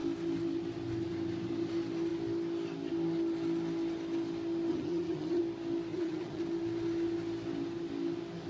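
Fishing boat's engine running steadily under way, a loud, steady drone heard from inside the wheelhouse.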